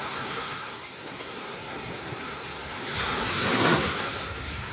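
Surf washing up onto a sandy beach, with one wave swelling louder about three seconds in and then easing off.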